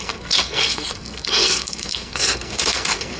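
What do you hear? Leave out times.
Close-miked biting and chewing of crispy fried chicken, the thin batter crunching.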